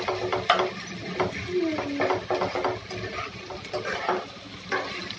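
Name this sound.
spatula stirring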